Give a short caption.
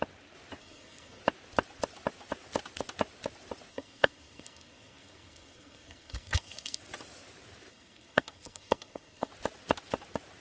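Kitchen knife chopping garlic and red chili on a wooden cutting board.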